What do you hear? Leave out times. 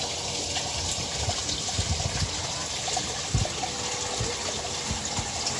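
Shallow muddy stream trickling through weeds, a faint steady water sound.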